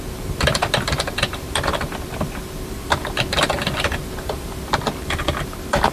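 Typing on a computer keyboard: a few short runs of key clicks with pauses between, and one louder key strike near the end.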